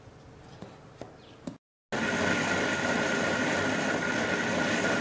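Electric mixer grinder running, blending mango with milk, sugar and saffron in its stainless steel jar. After a quiet start, the motor's steady whine starts abruptly about two seconds in.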